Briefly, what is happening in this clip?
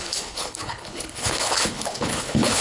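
Rustling and crinkling of a diamond painting canvas and its plastic protective film as it is handled and rolled up.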